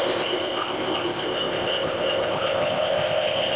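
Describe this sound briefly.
O scale model freight train running past on the layout track: a steady rolling rumble of metal wheels on rail with a mechanical whine.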